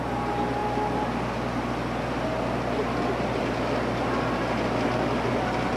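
Steady background hiss with a low hum, with no distinct event, and a couple of faint brief tones in the first half.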